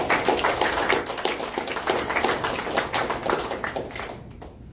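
Applause from a small audience: many quick hand claps that die away about four seconds in.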